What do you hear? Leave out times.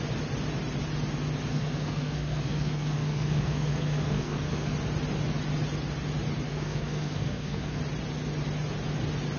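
Centrifugal dust-extractor fan running steadily: a loud, even rush of air through the ducting over a constant low hum.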